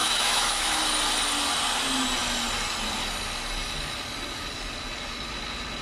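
Angle grinder running through a variable speed controller, its motor whine gliding up to a peak about half a second in and then falling steadily over the next few seconds as the knob turns the speed down, getting quieter as it slows.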